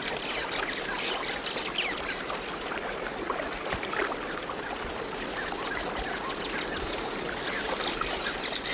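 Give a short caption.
Baby crocodiles chirping many times over in short, high calls, over a steady wash of water.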